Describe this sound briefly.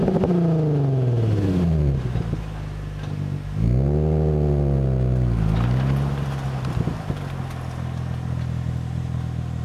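Infiniti G35 coupe's 3.5-litre V6 through an Exoticspeed titanium and stainless cat-back exhaust, heard from the back of the car. The revs rise and fall a few times.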